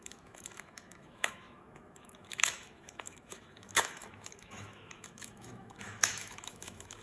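Clear plastic shrink wrap being peeled and torn off a cardboard box: crinkling, with several sharp crackles as the film pulls free.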